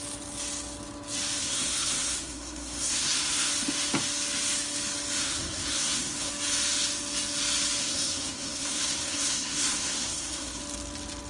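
Glass noodles and stir-fried carrots and greens sizzling in oil in a nonstick pan while a wooden spatula stirs and tosses them, with a few sharp taps of the spatula on the pan. A steady hum with several tones runs underneath.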